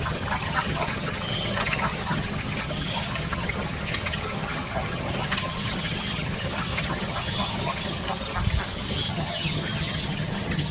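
Domestic ducks dabbling for food in shallow muddy water: scattered small wet clicks and splashes over a steady outdoor background, with a thin steady high-pitched whine.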